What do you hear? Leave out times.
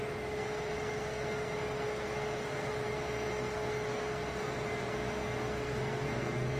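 Bucket truck's Cummins ISC diesel engine running steadily to drive the hydraulics while the Hi-Ranger aerial boom moves, with a steady whine over the engine note.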